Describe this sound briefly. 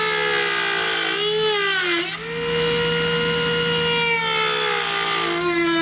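Handheld rotary tool spinning at high speed as it trims the plastic lower section of a car's front bumper.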